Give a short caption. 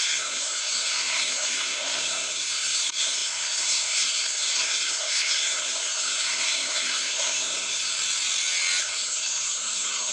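Handheld angle grinder with an abrasive cut-off disc cutting through a steel pipe: a steady, loud, high-pitched grinding that holds throughout.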